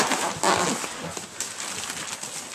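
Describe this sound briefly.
Heavy plastic wrapping around a rolled memory foam mattress crinkling and rustling as it is gripped and shifted, with several louder rustles.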